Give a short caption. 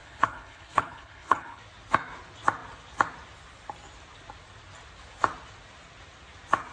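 Cleaver chopping broccoli on a wooden cutting board. About fourteen sharp knocks of the blade hitting the board come in an uneven rhythm.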